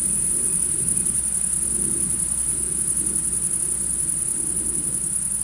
Oigny, France - Locusts
This evening we will sleep outside, in a hot pasture near an old church. Locusts and crickets are singing into the grass and the brambles.
29 July 2017, 21:00